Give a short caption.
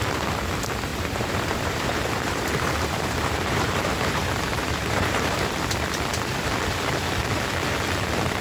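Heavy rain falling steadily, with scattered drop hits.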